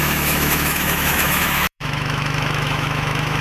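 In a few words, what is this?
tricycle engine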